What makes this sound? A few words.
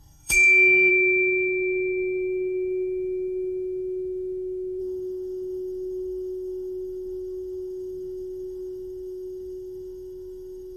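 metal tone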